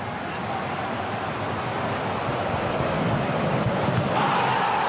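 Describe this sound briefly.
Artificial stadium crowd noise.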